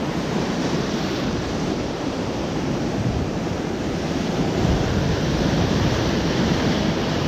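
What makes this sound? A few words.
ocean waves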